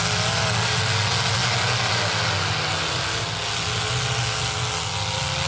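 Several full-size demolition derby cars' engines running and revving in a dirt arena, their pitch rising and falling, over a steady wash of noise.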